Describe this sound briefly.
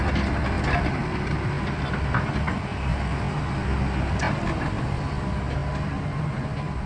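Volvo EW145B wheeled excavator's Volvo D6D diesel running steadily under hydraulic load while the bucket digs and scrapes through gravel and rock.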